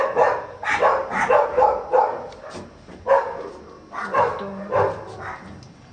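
Dog barking repeatedly in quick bursts, several barks in a row, then again after a short pause, dying away near the end.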